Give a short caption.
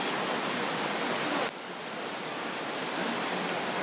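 Floodwater from the overflowing Fereggiano torrent rushing down a city street: a steady, dense roar of fast water.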